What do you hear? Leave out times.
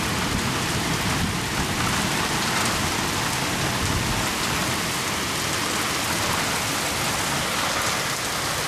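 Heavy rain pouring steadily, with thunder.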